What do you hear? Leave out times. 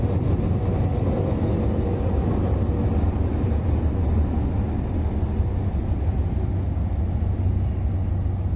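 Hitachi diesel-electric locomotive no. 4510 running slowly past close by.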